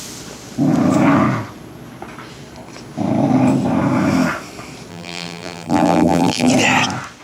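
A dog growling in play while tugging on a rope toy: three rough, low growls of about a second each, spaced a couple of seconds apart.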